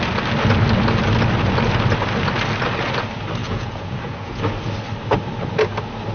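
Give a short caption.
Inside a car driving in heavy rain.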